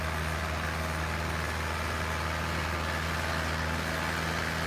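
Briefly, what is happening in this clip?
Diesel tractor engine running steadily under heavy load as it drags a disc harrow through the soil.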